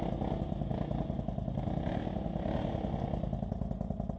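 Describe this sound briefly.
ATV (four-wheeler) engine running continuously at a fairly steady pitch as a quad works through a mud hole.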